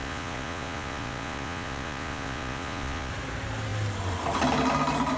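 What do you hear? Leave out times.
Heavy diesel engine of a hydraulic vibratory pile-driving rig running steadily.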